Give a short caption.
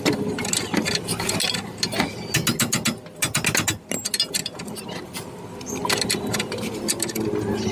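Hand tools working on a vehicle's wheel hub during a bearing replacement: metal clicks and clinks with a fast run of ratchet-like clicking.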